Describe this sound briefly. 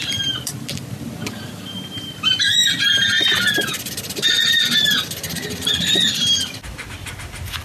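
Birds calling in the background: about five short bursts of a few bent, chirping notes each, with faint clicks in between.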